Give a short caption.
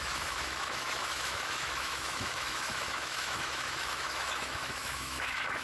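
Outboard motor of a small open boat running steadily under way, with wind on the microphone and water rushing along the hull.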